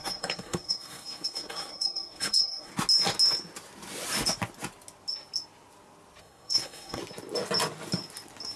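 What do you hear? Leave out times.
Packing tape being cut with scissors and peeled off a cardboard shipping box. It comes in irregular spells of scraping and crinkling with sharp clicks, and there are a couple of short quiet pauses.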